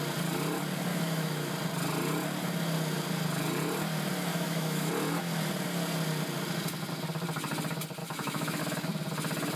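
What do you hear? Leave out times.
1965 Honda CB77 Superhawk's 305 cc parallel-twin engine running and being revved again and again.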